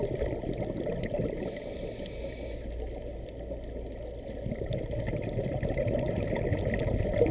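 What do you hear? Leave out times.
Muffled underwater wash as picked up by a camera in a housing.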